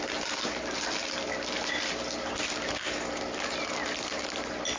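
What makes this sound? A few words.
plastic bag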